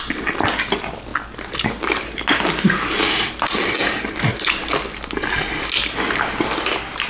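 Chewing and biting of sticky pig feet: irregular short clicks and bites scattered throughout.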